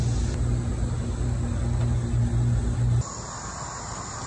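A steady low hum, cut off abruptly about three seconds in. After it comes quieter outdoor ambience with crickets chirping steadily.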